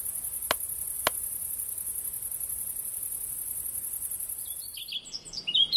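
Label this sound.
songbird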